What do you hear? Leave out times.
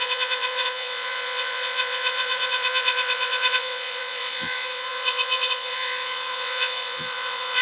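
Handheld high-speed rotary tool running with a steady high whine while its small bit grinds engraved lines into a stone slab.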